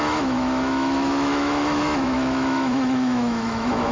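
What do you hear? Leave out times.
Onboard sound of a 2.0-litre Vauxhall XE four-cylinder racing engine in a Dallara single-seater, run hard near 8,000 rpm.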